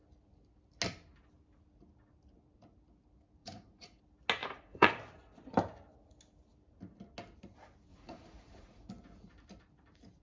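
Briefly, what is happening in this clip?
Metal clinks and knocks from hand tools working at the bearing end of a steel drive axle shaft. They come in scattered taps.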